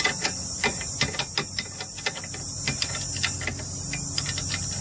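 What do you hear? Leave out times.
Ratchet wrench clicking in quick irregular runs while a nut is run down on a new lower control arm.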